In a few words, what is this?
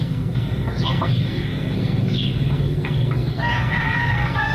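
rooster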